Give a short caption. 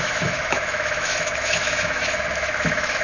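Plastic bag strips rustling and crinkling faintly as they are worked with a metal crochet hook, with a few light clicks, over a steady background hum.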